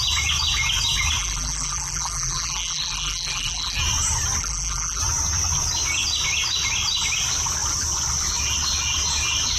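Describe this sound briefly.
Evening insect chorus: a steady high-pitched drone.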